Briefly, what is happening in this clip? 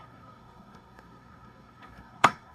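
Plastic grille parts being pressed onto a Mustang's front bumper, their retaining clips clicking into place: scattered sharp clicks and small knocks of hard plastic.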